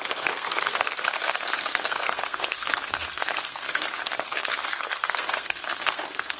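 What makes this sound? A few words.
rock tumbler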